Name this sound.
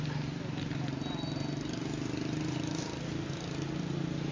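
vehicle engine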